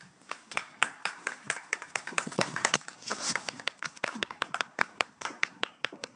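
Hands clapping close to the microphone, quick and even at several claps a second, applauding a finished jumping round.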